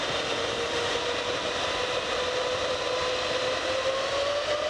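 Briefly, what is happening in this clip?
Boeing 777-200F freighter's twin GE90 turbofan engines at takeoff power on the runway.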